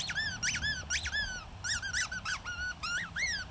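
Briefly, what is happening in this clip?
Squeaky dog toy squeaked over and over.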